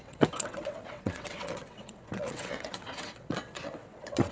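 Footsteps knocking on the wooden planks of a small chain-railed footbridge, about one step a second, five in all.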